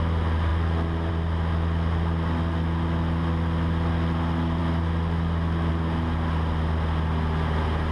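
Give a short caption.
Cessna 152's Lycoming O-235 four-cylinder engine and propeller droning steadily in cruise, heard from inside the cabin.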